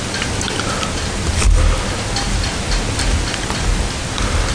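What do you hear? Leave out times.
Wooden chopsticks clicking irregularly against a plastic lunchbox tray while picking up shredded cabbage, with soft low thumps in between.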